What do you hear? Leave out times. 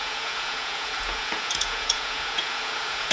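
A handful of small clicks and taps from the metal parts of a stripped-down Umarex HDX 68 CO2 air shotgun being handled on a work mat.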